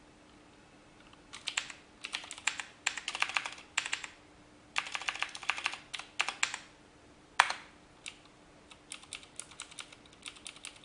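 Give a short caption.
Typing on a computer keyboard.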